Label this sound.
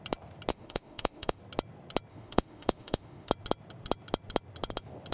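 hammer and punch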